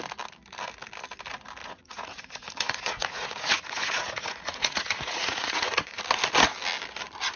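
Clear plastic blister packaging crinkling and crackling as its cardboard backing card is peeled and torn away, busiest and loudest in the second half.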